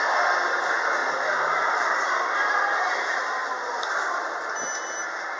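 Schindler elevator car arriving at the landing: a steady running noise that slowly fades as the car slows, then a click and a low thump near the end as it stops and the doors start to open, with a brief faint high beep.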